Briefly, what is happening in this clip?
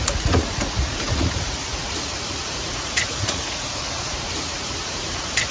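Screwdriver working the RV door latch and handle screws.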